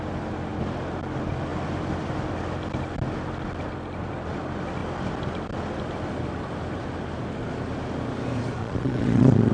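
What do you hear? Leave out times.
Motorcycle engine running steadily on the move, with wind and road noise buffeting a phone microphone mounted on top of the rider's helmet.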